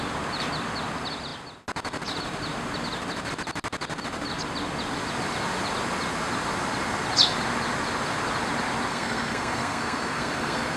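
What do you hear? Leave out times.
Outdoor ambience.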